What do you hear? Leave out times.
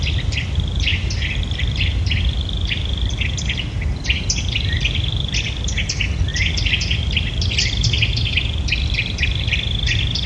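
High-pitched wildlife chirping: a steady high trill with many quick chirps over it, as in a chorus of insects and birds.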